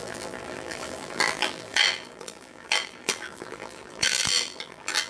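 A spoon scraping rice off a plate into a pot of broth, clinking and knocking against the plate and the pot several times, loudest in a cluster of knocks near the end.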